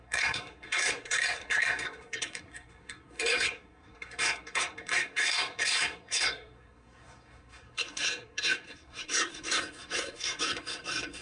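Hand scraper blade scraping loose, brush-applied gray paint and rust off the steel front fender of a 1975 Norton, in repeated short strokes. The strokes pause briefly a little past halfway, then resume faster.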